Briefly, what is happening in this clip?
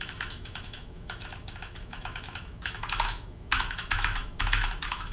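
Typing on a computer keyboard: irregular runs of key clicks.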